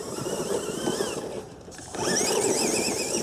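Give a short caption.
Tamiya Lunchbox radio-controlled monster truck's electric motor and gearbox whining as it drives on dirt, swelling in repeated bursts of throttle that rise and fall in pitch, with quieter stretches between as it runs farther off.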